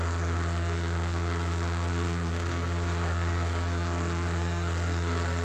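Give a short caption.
Boat motor running at a constant speed, heard from on board: a loud, steady, unchanging low drone.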